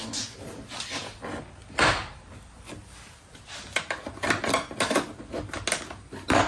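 Plastic pressure clips of a door trim panel popping loose as the panel is pried off the door with a plastic trim tool. There are two loud sharp snaps, about two seconds in and near the end, with smaller clicks and scrapes of the plastic panel between them.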